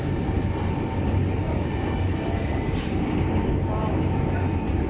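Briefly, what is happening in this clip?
Steady running noise of the Monte Generoso electric rack railway car heard from inside the passenger cabin.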